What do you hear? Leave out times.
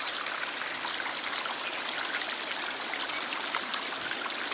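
Stream water flowing steadily: an even rushing with constant fine splashing and trickling.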